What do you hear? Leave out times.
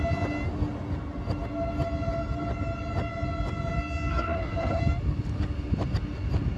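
Vande Bharat Express electric train running past: a steady rumble and hum with the clatter of wheels over rail joints.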